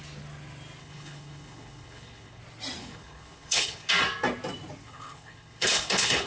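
Trophies being handled and set down on the glass shelves of a wooden display cabinet: two clusters of sharp knocks and clinks, about three and a half seconds in and again about five and a half seconds in.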